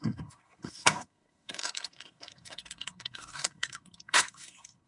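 Rustling and crinkling of plastic and foil trading-card packaging being handled, with scattered sharp clicks and taps. The sound cuts out completely for a moment about one and a half seconds in.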